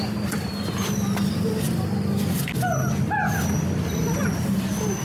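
Two short, arched whining calls from an animal, close together about halfway through, over a steady low hum with a few faint clicks and thin high whistles.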